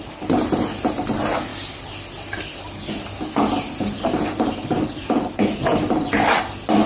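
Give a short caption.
Steel spatula stirring and scraping a frying onion-tomato masala in a kadai as chilli powder is worked in, over steady sizzling oil.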